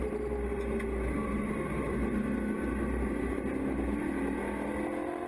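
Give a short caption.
Race truck's engine heard from inside the cab at racing speed, its pitch rising under throttle and dropping off again and again as it laps the track.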